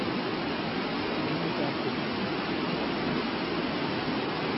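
A steady, even rushing hiss with no engine note, rhythm or voice in it.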